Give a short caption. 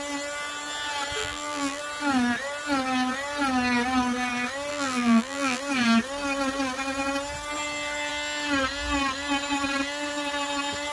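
Wesco oscillating multi-tool running and carving into wood, a steady motor whine whose pitch repeatedly dips and recovers as the blade cuts.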